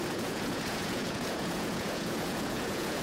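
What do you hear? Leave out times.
Display fireworks finale barrage: many shells launching and bursting at once, their reports and crackle running together into one continuous loud din with no gaps. The recording is so loud that it stays pinned at its maximum level throughout.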